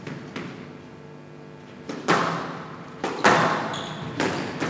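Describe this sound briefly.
Squash rally on a glass court.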